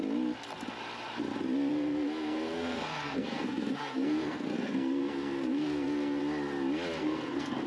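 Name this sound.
dirt bike engine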